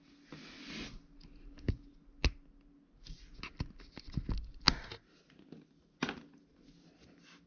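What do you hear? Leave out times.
Handling noise.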